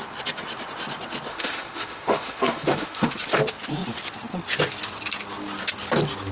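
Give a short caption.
Irregular sharp clicks and knocks of brass plumbing fittings and a hand tool being handled against a steel tank.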